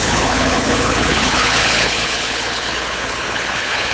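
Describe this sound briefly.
Bus diesel engines running close by as buses move off.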